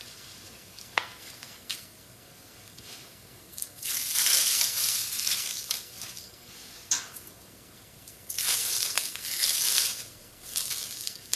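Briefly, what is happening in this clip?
Plastic cling film crinkling in several bursts as it is unwrapped and pulled away from a slab of chocolate dough.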